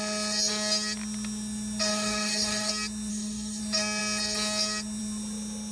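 A milling spindle's motor hums steadily while a small end mill cuts the metal workpiece. A high, pitched cutting whine comes in three times, each about a second long, about every two seconds, with small clicks inside each burst.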